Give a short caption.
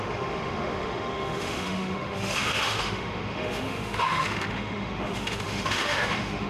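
Steady hum of idling vehicles under faint, indistinct voices, with a few sharp clicks.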